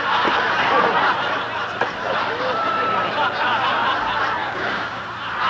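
Live audience laughing: a steady wash of many voices that eases off near the end.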